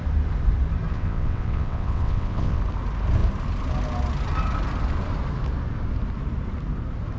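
Steady low rumble of wind buffeting the microphone as the camera travels along on a scooter.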